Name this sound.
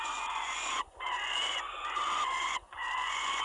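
falcon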